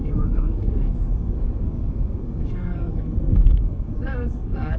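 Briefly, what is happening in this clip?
Steady low rumble of road and engine noise inside a moving car's cabin.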